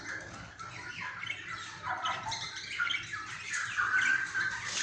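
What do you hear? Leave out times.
Many birds chirping and squawking together in a dense, unbroken chatter of short calls.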